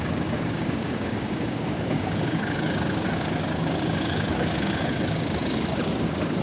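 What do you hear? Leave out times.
Economy-class passenger coaches of a departing train rolling past on the rails, a steady rumble of wheels on track.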